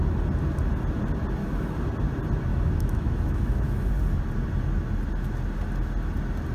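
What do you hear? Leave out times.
A car being driven at a steady cruise: a continuous low rumble of engine and tyres on the road.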